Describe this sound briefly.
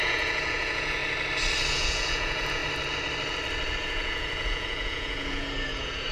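Model-truck engine sounds from the sound units of 1/14-scale RC trucks, running steadily with a mechanical whine.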